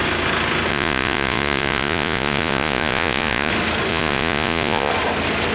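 Bus engine running steadily with an even low hum, heard from inside the driver's cab.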